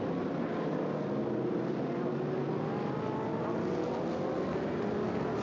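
A tightly bunched pack of GT3 race cars, among them Mercedes SLS AMG, Ferrari 458 Italia, McLaren MP4-12C and Audi R8 LMS Ultra, running together. Several engines overlap at once, their pitches slowly rising as the cars accelerate.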